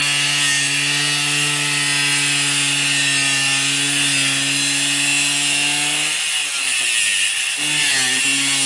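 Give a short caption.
Angle grinder with a thin cut-off disc cutting through a van's corrugated sheet-steel roof: a loud, high grinding hiss over the motor's whine.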